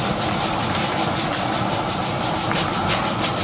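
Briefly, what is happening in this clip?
Working copper aeolipile (Hero's engine) spinning under steam.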